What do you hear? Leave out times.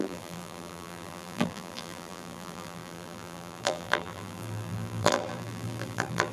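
Scattered metallic clicks and knocks of a ratchet, socket and extension being fitted onto and worked on the seat-mounting nuts, several in an irregular rhythm.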